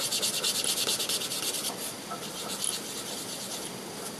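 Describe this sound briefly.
Felt-tip alcohol marker rubbing over cardstock as a small area is coloured in, a faint scratchy hiss that comes in spells of strokes with short pauses between.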